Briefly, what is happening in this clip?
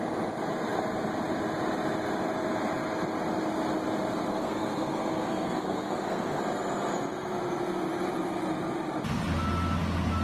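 Case IH Steiger Quadtrac 620's 12.9-litre twin-turbo diesel running steadily while the tractor sits deep in mud.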